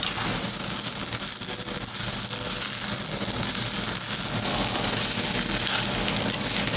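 Rice and vegetables sizzling in a hot stone bibimbap bowl (dolsot) as a metal spoon stirs them, with short scrapes and clicks of the spoon against the stone.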